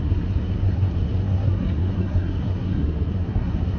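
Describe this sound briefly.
Steady low rumble of wind on the microphone over moving river water.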